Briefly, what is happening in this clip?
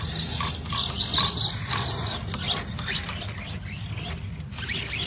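Wind rumbling on the microphone.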